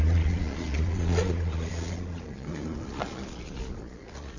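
A low rumble, strongest in the first couple of seconds, with a few short crinkles of plastic packaging as the boxed speaker's plastic wrap and the bagged quick start guide are handled.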